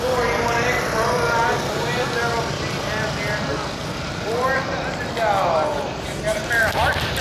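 Indistinct voices of several people talking over a steady low rumble.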